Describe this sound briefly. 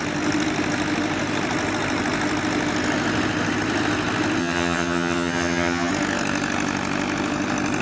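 Engine of a small vintage Massey Ferguson tractor running steadily under load as it pulls a mounted plough and turns on the headland.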